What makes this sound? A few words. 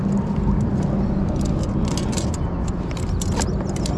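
fish handling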